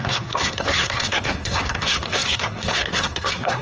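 A wooden pestle pounds tam pa (spicy papaya salad) in a clay mortar while a metal spoon scrapes and turns the mix. It is a rapid, irregular run of short knocks.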